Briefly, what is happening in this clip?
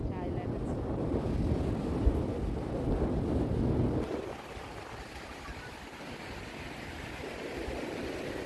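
Wind buffeting the phone's microphone over the sound of surf breaking on a sandy beach.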